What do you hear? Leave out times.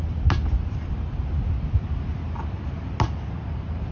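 Basketball bouncing on an outdoor concrete court.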